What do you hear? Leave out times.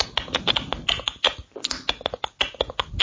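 ASMR mouth sounds made right at a lavalier microphone.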